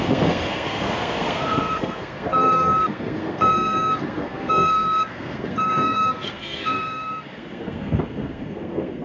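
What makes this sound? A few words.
reach stacker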